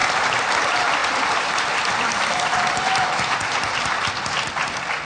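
Audience applauding, the clapping slowly dying away towards the end.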